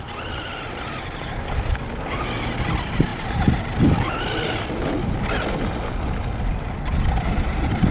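Onboard sound of an electric RC short-course truck driving over rough asphalt: the motor's whine rises and falls with the throttle over a heavy rumble of tyres and wind on the truck-mounted camera, with several knocks from bumps in the surface.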